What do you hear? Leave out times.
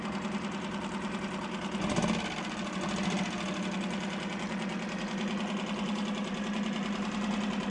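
A 2019 Mariner 3.5 hp four-stroke outboard's single-cylinder engine runs steadily in a test barrel of water.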